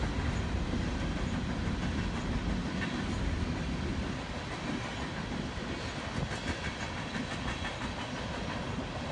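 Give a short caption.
Coal hopper cars of a BNSF coal train rolling past, steel wheels on the rails making a steady rumble and clatter.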